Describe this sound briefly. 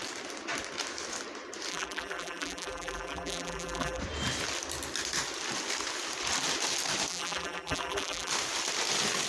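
Plastic courier mailer crinkling and rustling as it is cut open with scissors and pulled apart by hand, with many small clicks.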